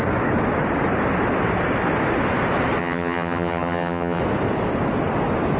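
Steady rush of ocean surf breaking on the beach, mixed with wind.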